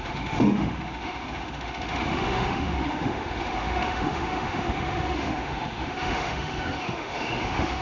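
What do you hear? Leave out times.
Wheel loader's diesel engine running steadily as it lifts its bucket.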